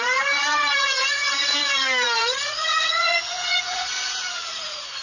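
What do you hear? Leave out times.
Electric wood router cutting a tenon.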